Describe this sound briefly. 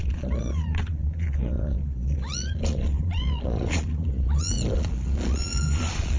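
Two-week-old kittens mewing.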